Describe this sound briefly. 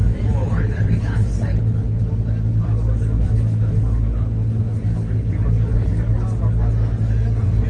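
Steady low rumble and hum of a train running, heard from inside the passenger carriage, with passengers talking over it.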